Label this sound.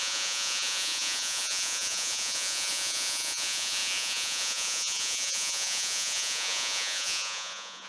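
chop saw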